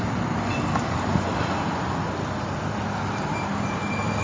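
Road traffic at a busy intersection: the steady engine and tyre noise of cars and a van driving past.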